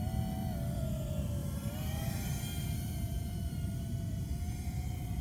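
The Eachine Seagull FPV plane's electric motor and propeller whining steadily, its pitch dipping and rising about one and a half to two and a half seconds in as the throttle changes, over a steady low rumbling noise.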